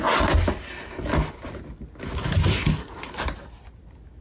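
Cardboard mailer box and plastic packaging being handled and pulled open: rustling and crinkling in scattered bursts that die away about three and a half seconds in, then one sharp click near the end.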